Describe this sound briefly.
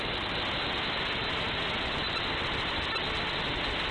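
Loud, steady static hiss with no speech or other sound heard through it.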